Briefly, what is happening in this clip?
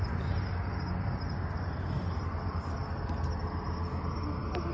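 Crickets chirping in a steady high trill over a low hum.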